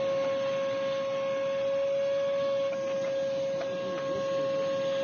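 Vacuum cleaner running with a steady, even whine over a rush of air, its hose sucking soot out of an organ blower's fan housing.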